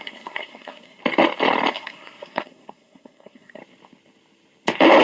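1963 Dallas police radio Dictabelt recording played at half speed: rough, distorted bursts of radio transmission and static. One burst comes about half a second in, and a louder one starts with a click near the end, with a stretch of near silence between them.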